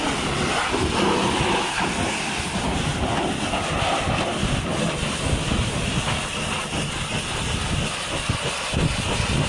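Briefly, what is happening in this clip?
High-pressure washer jet spraying steadily, a constant hiss as the water blasts mud off a truck's metal landing-gear leg and fuel tank.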